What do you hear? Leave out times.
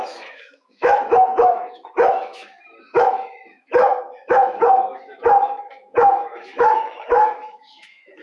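Shelter dogs barking repeatedly.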